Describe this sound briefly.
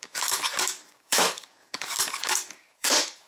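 Steambow Stinger M10 magazine-fed tactical bow shot in quick succession.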